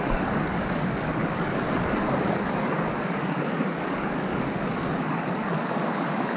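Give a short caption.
Small mountain creek rushing over rocks and boulders: a steady rush of white water.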